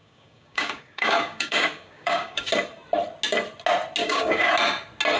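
A steel spoon stirring whole spices and cashews frying in oil in an aluminium pressure cooker. It scrapes and clinks against the pot in repeated strokes, about two or three a second, starting about half a second in.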